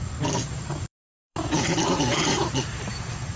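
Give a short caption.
Long-tailed macaques giving short, harsh calls in about five separate bursts, over a steady low background hum.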